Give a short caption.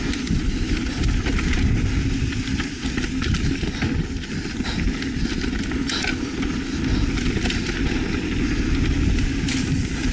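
Lapierre mountain bike riding a dirt singletrack: a continuous rumble of tyres on the trail and wind on the camera microphone, with scattered short clicks and knocks from the bike.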